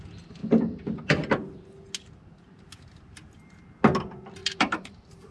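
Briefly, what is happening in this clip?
Hand tools clicking and clinking against metal parts in a truck's engine bay, an uneven run of small clicks with a few louder knocks.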